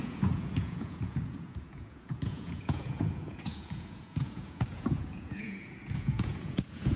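Repeated thuds and smacks of futsal balls being kicked and striking the goalkeeper and the wooden hall floor, mixed with the goalkeeper's body thumping down and sliding on the floor. Short shoe squeaks come near the end.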